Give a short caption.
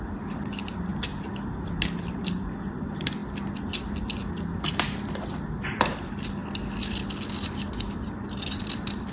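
Snap-off craft knife blade shaving and cutting into a dried, starch-coated piece of soap, giving a steady stream of irregular crisp crackles and crunches as flakes break away.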